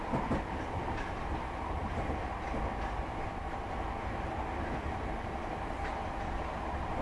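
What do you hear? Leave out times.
Class 313 electric multiple unit heard from inside its driving motor car while running along the line: a steady rumble of wheels on rails with a faint steady whine and a few scattered clicks of the wheels over rail joints.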